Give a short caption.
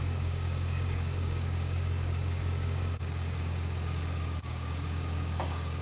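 Chevrolet 5.3L V8 in a 2006 Silverado idling steadily with an even low hum.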